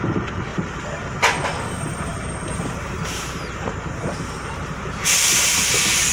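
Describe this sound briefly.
Truck engine running low and steady.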